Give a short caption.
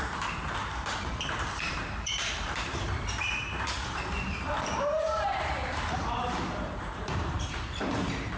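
Table tennis ball being hit back and forth with rubber paddles and bouncing on the table in rallies: a quick run of sharp ticks, in a reverberant hall. People's voices come in at times.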